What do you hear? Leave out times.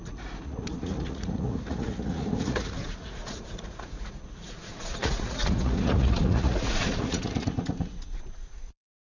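A car driving on a snowy road, heard through its dashcam inside the cabin: steady road and tyre noise with clatters and knocks.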